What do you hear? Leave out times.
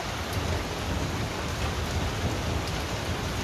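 Steady rain falling, with a low, continuous rumble of thunder rolling underneath and scattered drop ticks.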